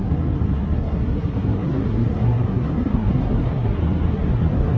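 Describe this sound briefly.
Steady city street traffic with a couple of vehicles passing close.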